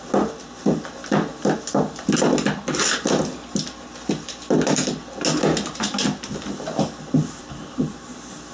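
A quick, irregular run of short knocks and taps, two or three a second, as plastic dolls are shaken and bumped against a wooden floor; it thins out and fades over the last couple of seconds.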